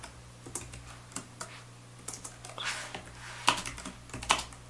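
Typing on a computer keyboard: scattered light key clicks, with a few sharper keystrokes in the second half, over a steady low electrical hum.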